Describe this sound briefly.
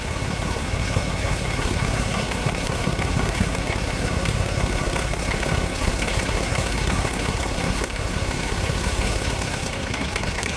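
Valmet 361 tractor's diesel engine running at idle, still cold after a start in frost, with a steady knocking beat.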